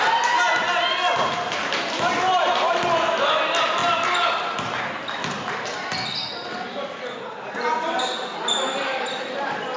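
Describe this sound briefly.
Basketball game in a gym: a ball bouncing on the hardwood floor, with repeated short strikes and high squeaks of shoes on the court, under a steady wash of crowd and player voices echoing in the hall.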